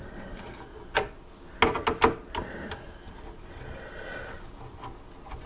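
Light clicks and taps of a screwdriver against the plastic fan housing and metal case of a desktop computer as the fans are being removed, about half a dozen sharp clicks with several close together about one and a half seconds in.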